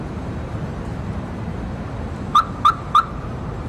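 Steady running noise of a SEPTA electric commuter train moving away, with three short, loud high chirps in quick succession about two and a half seconds in.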